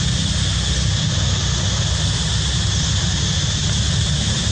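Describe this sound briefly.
A steady, unbroken chorus of insects shrilling high, over a low steady rumble.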